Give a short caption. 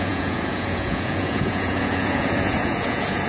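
CAT 320C hydraulic excavator's diesel engine running steadily under working load as the machine dumps and swings, with hydraulic working noise throughout.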